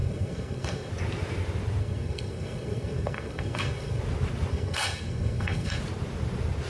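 A few sharp clicks and clacks as a Gletcher APS Stechkin airsoft pistol and its wooden holster-stock are handled, with one much louder, sharp click about five seconds in.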